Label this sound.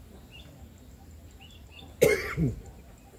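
cough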